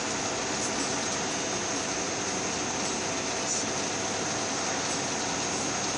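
Steady drone of a semi-truck driving, heard inside the cab. The diesel engine, tyres and wind blend into one even noise.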